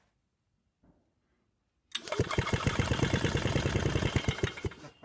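Columbia Parcar golf cart's two-stroke engine being cranked over by its starter, with the spark plug out and grounded for a spark test: a fast even run of pulses starting about one and a half seconds in, thinning to a few separate pulses near the end.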